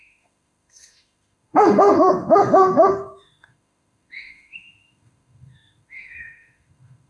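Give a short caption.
Dogs barking back and forth, a German Shepherd and a neighbour's dog.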